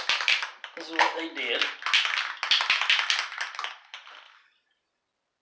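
Spray paint can being shaken, its mixing ball rattling in quick runs, stopping about four seconds in.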